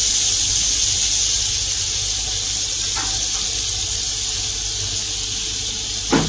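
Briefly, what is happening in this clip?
Margarine melting and sizzling in a nonstick frying pan: a steady high hiss, with a few light taps of a metal spatula against the pan.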